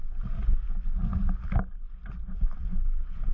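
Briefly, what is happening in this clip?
Choppy sea water slapping and sloshing against a camera at the waterline beside a kayak, over a steady low rumble of wind buffeting the microphone.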